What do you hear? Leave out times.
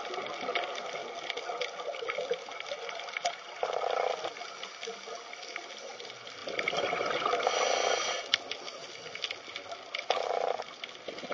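Underwater water noise picked up by a submerged camera.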